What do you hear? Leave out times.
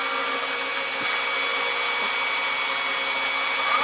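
Creality Halot-Mage 8K resin 3D printer running a print: a steady fan hum with a thin whine.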